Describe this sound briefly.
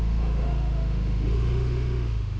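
An engine running steadily at idle, a constant low hum.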